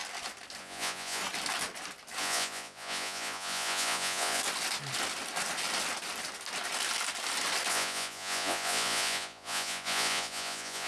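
A black plastic garbage bag crinkling and rustling in irregular bursts as it is pulled and unwrapped from a taped package, loudest about four and a half and seven seconds in.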